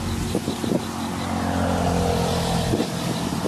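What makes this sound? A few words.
engine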